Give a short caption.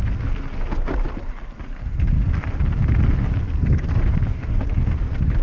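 Mountain bike riding fast down a rough trail: wind buffeting the microphone over the tyres rolling and the bike rattling on the ground.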